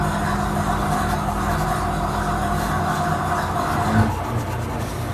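Watercolor pencil scratching and rubbing on paper as fern leaves are drawn, over a steady low hum that fades about four seconds in.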